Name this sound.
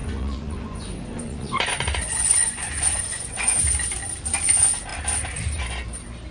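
chain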